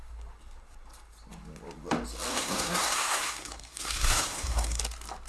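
Trading cards and their wrappers rustling and crinkling as they are handled on a table, in two louder stretches of scraping, crinkly noise.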